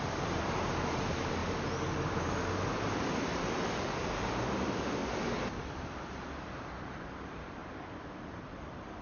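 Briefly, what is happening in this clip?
Street traffic noise from passing cars.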